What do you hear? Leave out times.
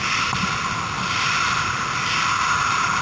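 Ice hockey play: skates scraping on the ice over a steady hiss.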